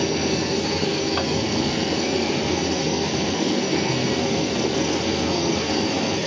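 Diesel engines of a crawler excavator and a flatbed truck running steadily under load as the excavator climbs onto the truck's bed, with a faint high steady whine on top. The sound cuts off suddenly near the end.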